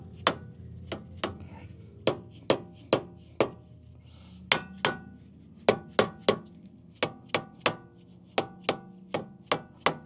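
A mallet striking the face of a Land Rover's rear brake rotor over and over, about two to three blows a second with a short pause around the middle. Each blow leaves the metal disc ringing briefly.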